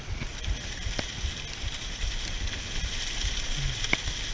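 Mountain bike riding fast down a wet, leaf-covered dirt trail: tyres rolling over leaves and dirt with a steady hiss, the bike knocking and rattling over bumps, and wind rumbling on the bike-mounted microphone.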